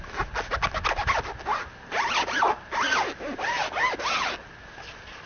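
Zipper of a long soft shotgun case being unzipped in a series of short pulls, ending about a second before the end.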